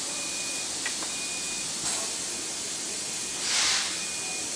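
Compressed air from a train's brake hoses hissing steadily, with a louder burst of air venting for about half a second near the end. A short faint high beep repeats roughly once a second, and there are a couple of light clicks.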